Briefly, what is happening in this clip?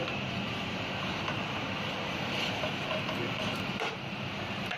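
Wooden spatula scraping and knocking in a nonstick frying pan and against a plate, with a few sharp knocks, over a steady low hum in the background.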